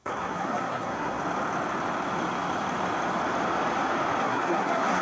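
Fire engine running at the scene, pumping water to a hose line: a steady rushing noise that grows a little louder near the end. A brief gap in the sound comes a moment in.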